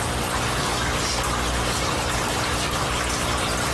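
Steady trickle of running water with a faint low hum, typical of aquarium filters running, and a few faint soft clicks.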